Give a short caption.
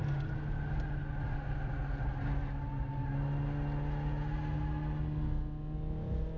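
Citroën Saxo Cup race car engine heard from inside the cabin, running hard under load.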